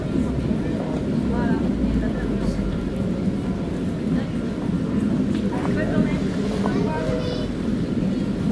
Jardin du Luxembourg - St Sulpice bells from the Roseraie garden
end of the mass bells at noon, with children playing in the sandbox, crows, tennismen, and a plane in the background